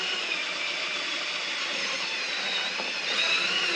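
Drill running at slow speed, driving a thread tap down a bolt hole to clean out the old crud from the threads. A steady motor whine that wavers in pitch and gets a little louder a bit after three seconds in.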